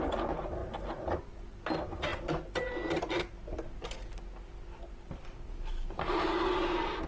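Sewing machine at rest after finishing a seam: scattered light clicks and knocks of the machine and the work being handled, then a soft rustle of cotton fabric near the end as the sewn strip is pulled out from under the presser foot.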